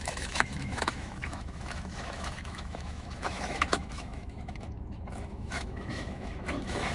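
Hands turning and handling a cardboard sandwich box: scattered scrapes, rubs and light taps on the cardboard, over a steady low hum.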